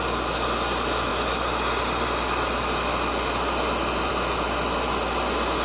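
Handheld electric heat gun running steadily, a constant fan hiss with a low hum, as it heats and shrinks adhesive-lined heat-shrink tubing.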